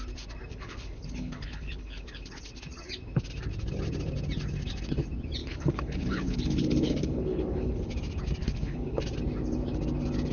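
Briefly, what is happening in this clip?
Paintbrush rubbing wood finish onto a wooden clock frame: soft scratchy strokes with occasional light knocks.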